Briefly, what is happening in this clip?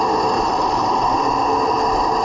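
1/16-scale Heng Long T-90 RC tank, heard from the camera on its own hull, driving with a steady whine and drone that does not let up.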